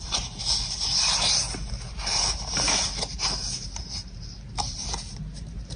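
Paper sticker sheets rustling and scraping against each other as they are handled and turned over by hand, in several short irregular spells.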